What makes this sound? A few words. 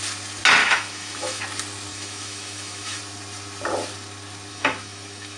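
stirring spoon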